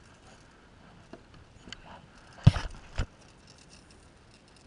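Handling knocks as a hooked sea bass is landed on a kayak with a spinning rod: a few light clicks, then a short cluster of knocks and thumps about two and a half seconds in, the first the loudest.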